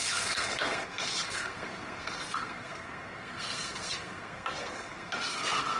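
Wooden spatula mashing and stirring softened pumpkin in a metal pot, scraping against the pot in a few strokes with light knocks.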